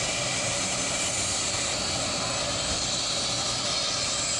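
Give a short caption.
Medevac helicopter's turbine engines and rotor running steadily, with a thin high turbine whine over a dense rushing noise.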